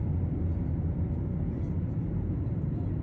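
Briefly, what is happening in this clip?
Airbus A321 cabin noise during the climb after takeoff: the engines and airflow make a steady, loud, low rumble, heard from inside the cabin.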